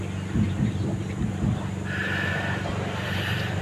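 A steady low hum with a faint, drawn-out animal call about halfway through, lasting about a second and a half.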